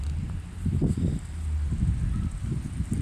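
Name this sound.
wind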